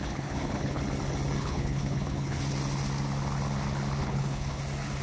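An engine running steadily, a low even hum that holds one pitch throughout.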